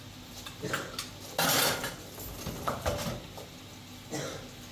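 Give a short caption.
Pots, pans and metal utensils clinking and clattering during kitchen work.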